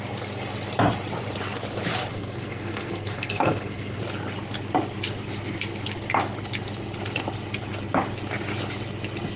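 A wooden spoon stirring butter chicken curry in a large stainless steel pot, knocking against the pot about five times, over the steady sound of the curry bubbling on a high heat.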